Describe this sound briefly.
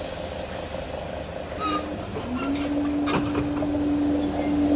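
A train running past, its wheels clicking over rail joints under a steady hum.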